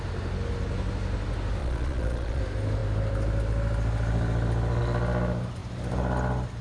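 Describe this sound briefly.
Engine of a passenger vehicle heard from inside the cabin, running with a steady low drone and a whining tone.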